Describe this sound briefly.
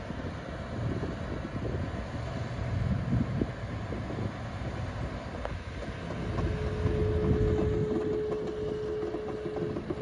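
Sugarcane-train diesel locomotive hauling a rake of loaded cane bins past.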